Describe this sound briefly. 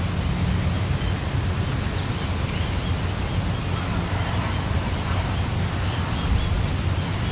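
Young great blue herons calling from the nest.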